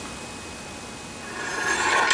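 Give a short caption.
A metal spoon slides down a tilted oiled-timber board.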